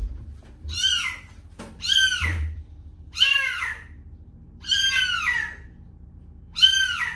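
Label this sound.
kitten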